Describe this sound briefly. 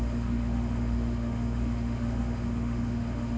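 A steady low mechanical hum with a constant background noise, unchanging throughout and with no distinct sounds standing out.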